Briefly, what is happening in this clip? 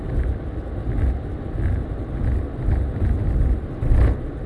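Car cabin road noise picked up by a dashcam: a steady low rumble of tyres and engine at highway speed.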